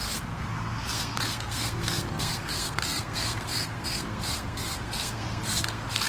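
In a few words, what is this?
spray can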